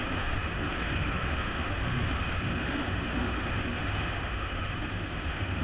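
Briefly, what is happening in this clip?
Off-road motorcycle engine running under throttle, its pitch rising and falling, half buried in wind rushing over a helmet-mounted microphone.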